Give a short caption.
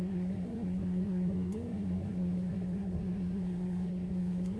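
Fishing boat's engine running steadily: an even, unchanging low drone, with a few faint ticks.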